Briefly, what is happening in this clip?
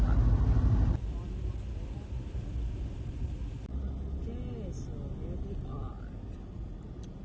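Loud, steady low rumble of a moving vehicle heard inside the cabin.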